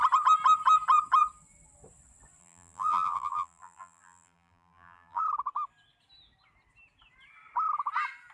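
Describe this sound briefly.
Zebra dove (perkutut) giving the 'kerot' call: short repeated cooing notes, first a quick burst and a few scattered calls.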